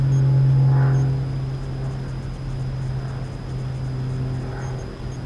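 Steady low hum with a faint, thin high-pitched whine above it.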